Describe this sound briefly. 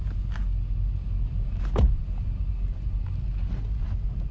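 Steady low rumble of a vehicle's engine and tyres, heard from inside the vehicle while it drives along a road.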